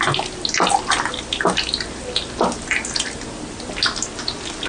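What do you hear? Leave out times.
Wooden spoon stirring thick, cheesy baked macaroni and cheese in a ceramic baking dish: irregular wet squelches and sticky clicks as the sauce and pasta shells are folded.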